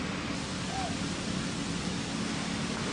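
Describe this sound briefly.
A steady rushing background noise, even and unchanging throughout, heaviest in the low range.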